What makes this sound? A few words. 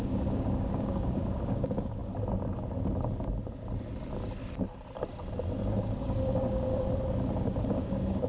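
motorcycle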